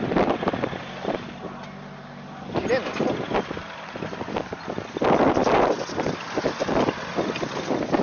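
A tractor's diesel engine runs steadily in the background, with irregular louder bursts of noise over it.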